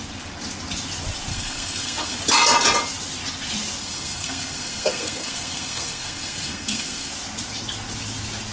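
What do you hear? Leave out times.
Kitchenware being handled: a few light knocks.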